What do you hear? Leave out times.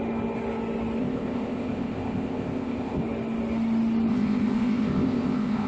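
Seibu 2000 series electric train running along the line, heard from on board.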